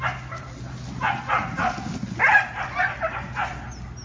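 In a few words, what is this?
dog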